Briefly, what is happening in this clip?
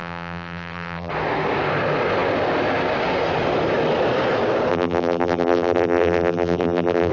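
ATR 72 turboprop's engines and propellers on the runway just after touchdown, with a steady low drone.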